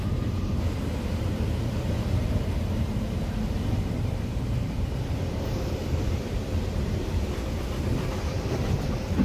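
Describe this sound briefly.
Inside an articulated Volvo B8RLEA city bus under way: a steady diesel engine and road rumble, with a faint whine that comes and goes and a couple of short knocks or rattles.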